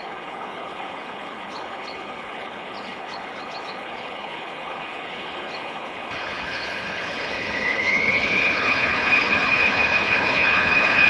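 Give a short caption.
Steady rushing noise of a distant jet airliner.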